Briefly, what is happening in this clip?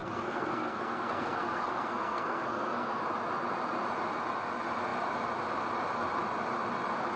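Electric drill driving a flexible-shaft drain cleaner, running steadily while the spinning shaft works inside a blocked urinal drain pipe.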